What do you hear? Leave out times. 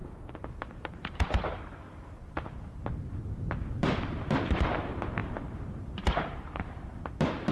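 Fireworks display: aerial shells bursting in a rapid string of sharp bangs, each trailing off in echo.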